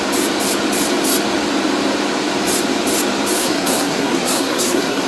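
Airbrush spraying a light dusting coat of paint in about ten short hisses, in quick runs, over a steady low hum.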